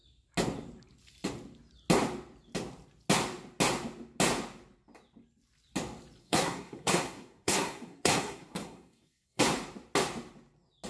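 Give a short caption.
Hammer driving nails through a corrugated metal roofing sheet into the timber frame.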